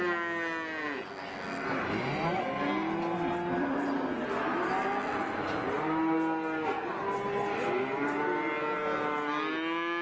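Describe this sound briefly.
Calves mooing one call after another, several at once with their calls overlapping at different pitches.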